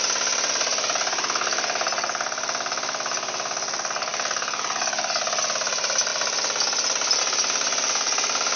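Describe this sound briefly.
Hand tractor's small single-cylinder diesel engine running loud with a rapid, steady hammering beat while its rotary tiller churns through soil and crop stubble.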